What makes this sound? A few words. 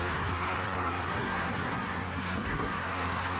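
diesel locomotive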